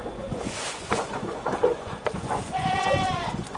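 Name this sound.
goat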